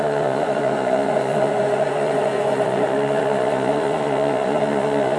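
Boat engine running at a steady, even drone with a low hum and no change in speed.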